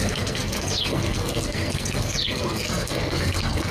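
Water running from an outdoor tap and splashing into a concrete trough as someone drinks from the stream. A bird gives a short high falling whistle twice, about a second and a half apart.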